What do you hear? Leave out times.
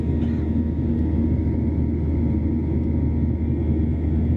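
Jet airliner cabin noise heard from a window seat: a steady engine and airflow drone with several steady whining tones laid over it.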